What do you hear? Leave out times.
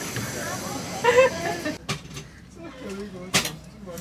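Passenger train running on the rails, heard from inside the carriage: steady running noise with scattered clacks of the wheels over rail joints.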